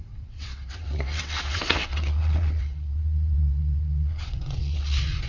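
Pages of a paper instruction booklet being turned by hand: two brief paper rustles, about one and a half seconds in and again about four and a half seconds in, over a low steady hum.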